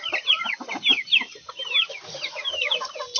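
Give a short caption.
Chickens in a coop calling: rapid, high peeping calls over lower clucks.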